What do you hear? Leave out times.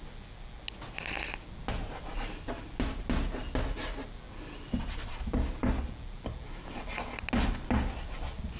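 Chalk tapping and scratching on a blackboard as a formula is written: a run of irregular short clicks and scrapes. A steady high-pitched whine runs underneath.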